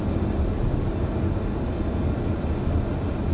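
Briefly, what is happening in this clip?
Steady low rumble of a moving vehicle, even throughout.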